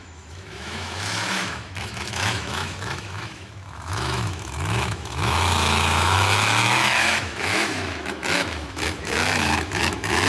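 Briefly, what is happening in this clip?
Monster truck engine revving hard and easing off again and again, its pitch rising and falling.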